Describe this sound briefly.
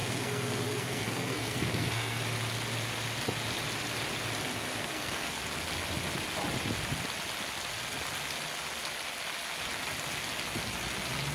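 Steady rain hiss.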